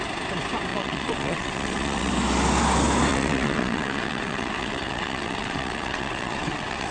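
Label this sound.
fire engine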